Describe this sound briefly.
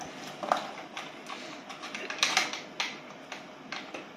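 Scattered light clicks and taps of a cable plug and plastic housing being handled: an Ethernet cable being fitted into the back of a Hikvision indoor intercom monitor.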